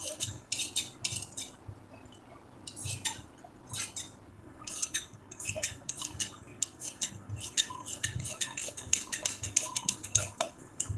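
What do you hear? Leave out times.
Tailor's scissors cutting through folded cloth.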